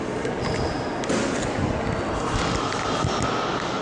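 Handling noise from a camera being moved about: rubbing, scattered clicks and a dull knock about two and a half seconds in, over a steady background hum.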